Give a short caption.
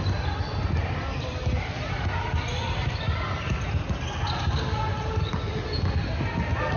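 A basketball bouncing on a hardwood gym floor, with frequent short thuds throughout, under the chatter of voices echoing in a large gym.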